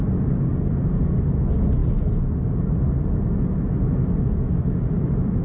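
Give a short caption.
Cabin noise of a Toyota 86 with automatic transmission while driving: its flat-four engine and the tyres on the road making a steady low rumble.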